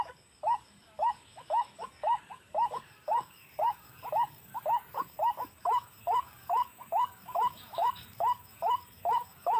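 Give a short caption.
White-breasted waterhen (ruak-ruak) call.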